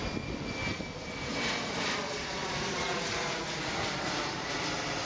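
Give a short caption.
Long Island Rail Road M7 electric multiple-unit train running past on the platform track: a steady rumble of wheels on rail with electric motor whine.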